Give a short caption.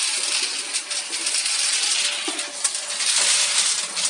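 Barrel-type automatic sandblasting machine running: a steady hiss of abrasive blasting from its nozzles, with small metal screws clinking and rattling as they tumble in the rotating drum.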